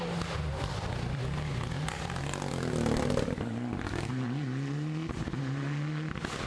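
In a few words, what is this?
rally car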